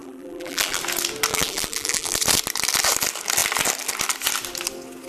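Foil trading-card pack wrapper being torn open and crinkled by hand: a dense crackle that starts about half a second in and dies away near the end.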